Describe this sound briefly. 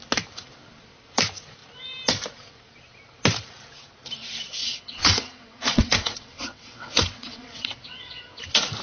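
A series of about a dozen sharp, irregular knocks and clicks.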